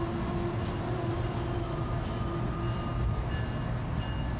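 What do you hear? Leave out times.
Amtrak Amfleet passenger cars rolling past a station platform as the train pulls out.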